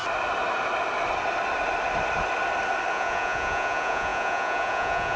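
Handheld induction heater whirring steadily with its fan, heating a seized body-mount bolt to break its threadlocker free. Just before the end an impact wrench starts hammering loudly.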